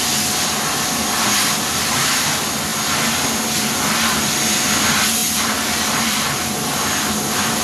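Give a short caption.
PHS Airstream Vitesse hand dryer starting with a quick rising whine and running loudly, its motor tone steady over a rush of air.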